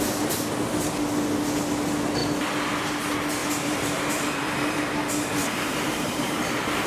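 Factory machinery din: a steady hum under continuous mechanical clatter with scattered clicks, growing brighter about two and a half seconds in.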